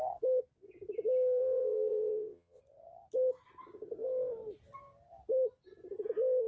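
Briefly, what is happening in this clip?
Puter pelung (Barbary dove, a pale collared dove) cooing over and over.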